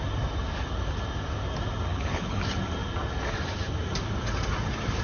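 Steady road traffic noise: vehicle engines running and passing, with a low rumble throughout.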